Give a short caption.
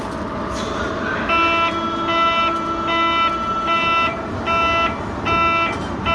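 BVG HK06 U-Bahn train.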